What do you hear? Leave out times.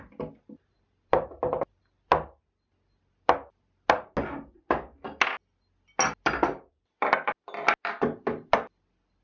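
Steel jack hammer bits and a chisel being set down one after another on a wooden workbench.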